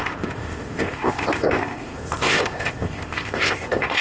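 Steel bricklaying trowel knocking and scraping on concrete bricks and mortar while a brick pier is laid: a handful of short, sharp knocks and scrapes.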